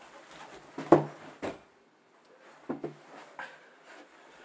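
A person scrambling off a bed and hurrying out through a doorway: a handful of separate thumps and knocks, the loudest about a second in and another near the end.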